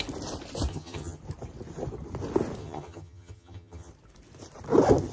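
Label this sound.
camping gear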